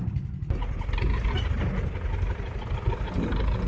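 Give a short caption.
Massey Ferguson 385 tractor's diesel engine working hard under load, pulling a trolley loaded with soil.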